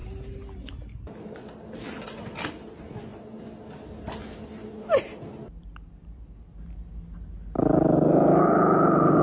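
A small dog, a Yorkshire terrier, growling steadily for about two seconds near the end, the loudest sound here.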